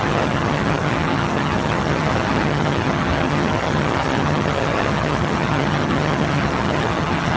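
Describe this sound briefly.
Shallow rocky river running in rapids over boulders: a steady rush of water that does not change.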